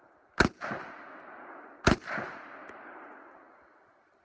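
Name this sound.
rifle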